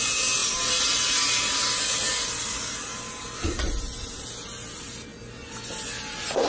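Aerosol butter-flavoured cooking spray hissing onto the edges of a pizza crust: a long spray of about four seconds, a soft knock, then a shorter spray near the end.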